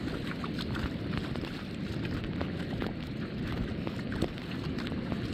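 Wind buffeting the microphone as a steady low rumble, with short splashes from a toddler's bare feet wading through shallow water.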